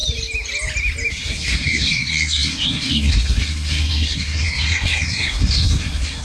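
Wild birds singing and chirping: repeated high, short, downward-sliding whistles and quick chirps, over a steady low rumble on the microphone.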